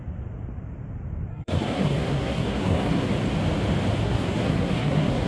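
Loud, steady rush of a fast whitewater mountain river over boulders, cutting in abruptly about two seconds in. Before it, a quieter low rumble.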